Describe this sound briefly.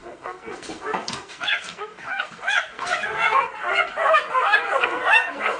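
A litter of two-week-old puppies whimpering and squealing.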